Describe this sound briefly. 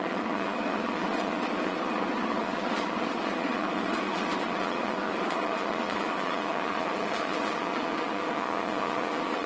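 Class 55 Deltic locomotive's Napier Deltic two-stroke opposed-piston diesel running steadily under power, with only one of its two engines working, heard from the train behind it. Its many-toned engine drone holds a constant pitch and level throughout.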